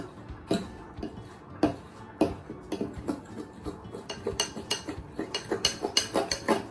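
A metal utensil stirring batter in a ceramic bowl, clinking and knocking against the bowl's sides in an uneven rhythm that quickens near the end.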